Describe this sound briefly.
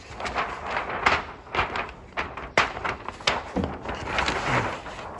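Irregular clicks, knocks and rubbing from handling a copier's transfer belt unit, as the belt is worked down over its metal roller frame.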